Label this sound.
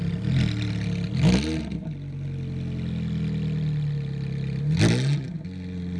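car engine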